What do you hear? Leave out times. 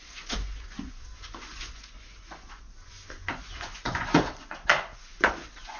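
A long-handled wooden scraper dragged through loose earth and stones on a concrete floor, scraping and knocking stroke after stroke.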